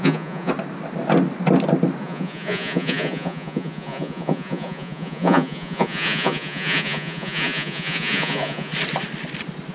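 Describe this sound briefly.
Hand screwdriver driving small screws through a metal bottle opener into a wall.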